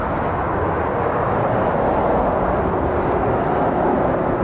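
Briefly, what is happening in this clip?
Steady motorway traffic noise.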